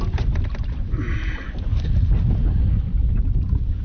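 Wind rumbling on the microphone over boat and water noise, steady and low, with a short hiss about a second in.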